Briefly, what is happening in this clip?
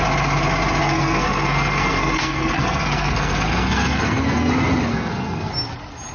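Side-loading garbage truck's engine and hydraulic bin-lifting arm running.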